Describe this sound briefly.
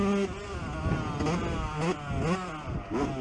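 A 2019 Yamaha YZ125's two-stroke single-cylinder engine being ridden hard, revving up and dropping back again and again as the throttle is worked through the turns and straights. The pitch climbs and falls continually, and the throttle is chopped briefly a few times.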